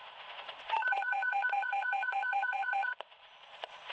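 Emergency dispatch radio alert tone: a two-note high-low warble over radio hiss, starting about a second in and cutting off about two seconds later.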